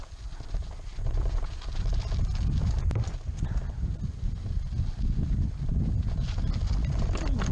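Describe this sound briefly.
Wind rumbling on the camera microphone while a road bike's tyres grind over a rutted, sandy dirt track, with occasional sharp knocks and rattles as the bike jolts over bumps.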